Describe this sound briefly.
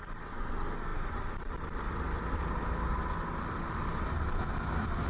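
Go-kart engine running at racing speed and heard onboard, its pitch rising and falling faintly through the corners, under heavy wind rumble on the camera microphone.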